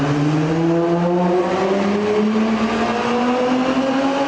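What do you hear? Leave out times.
Infiniti Q50 engine with full bolt-ons and its downpipes removed, pulling under load on a chassis dyno.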